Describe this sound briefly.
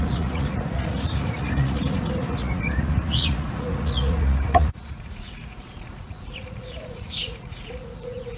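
Small birds chirping again and again in short, sharp, high calls.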